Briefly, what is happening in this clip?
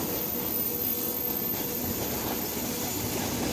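A VL80k electric locomotive and its freight train of open gondola wagons rolling past.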